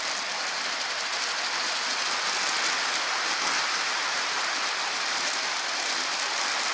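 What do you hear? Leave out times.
Steady hiss of a bicycle rolling along a paved path, tyre and wind noise picked up by a bike-mounted camera, with faint rattling ticks from the bike throughout.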